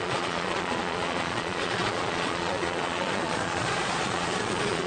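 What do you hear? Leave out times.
Mine-train roller coaster cars running along their track, a loud, steady rattling rush.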